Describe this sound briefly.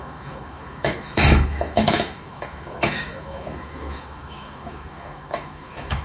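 Small pliers clinking and scraping against a metal mini USB desk fan while working at a stubborn screw that won't turn.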